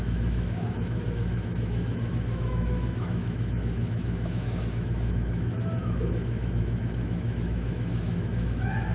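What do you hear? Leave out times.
Steady low machine hum.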